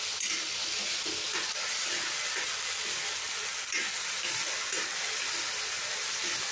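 Onion and garlic paste frying gently on low heat in oil in a metal kadhai, with a steady sizzle, while a metal spoon stirs and scrapes it, clinking against the pan a few times.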